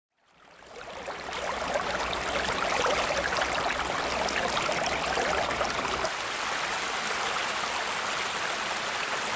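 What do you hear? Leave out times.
Mountain stream rushing over rocks, a steady watery hiss.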